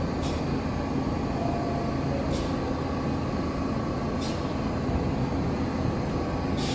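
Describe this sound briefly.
New York City subway train running in the station.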